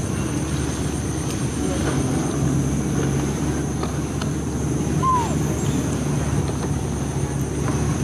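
Steady, high insect chirring, like crickets in the grass. About five seconds in comes one short squeak that falls in pitch.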